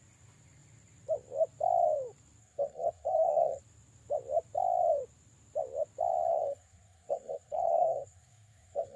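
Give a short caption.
Spotted dove cooing.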